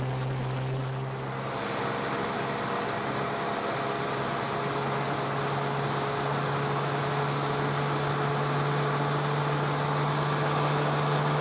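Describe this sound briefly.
Johnson 9.5 hp two-stroke outboard running under throttle, pushing a 12-foot jon boat up onto plane, with water rushing along the hull.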